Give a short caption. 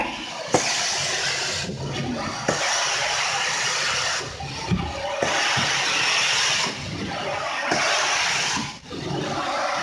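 Carpet scrubbing tool with a triangular head on a long pole, rubbed back and forth over damp carpet spots.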